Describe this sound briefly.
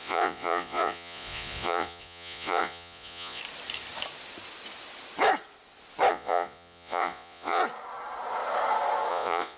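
Ten-month-old Jämthund (Swedish elkhound) baying at a bear hide: loud, sharp barks in quick runs of two to four, with short gaps between runs.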